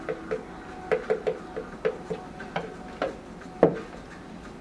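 Wooden stirring stick knocking and scraping against a plastic mixing cup as the last of the liquid is poured out: a run of light, irregular knocks. Near the end comes a louder knock as the cup is set down on the bench.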